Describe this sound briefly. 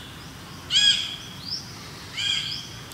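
Wild birds singing.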